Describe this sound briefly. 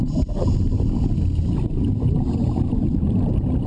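Audio recorded underwater: a constant muffled low rumble.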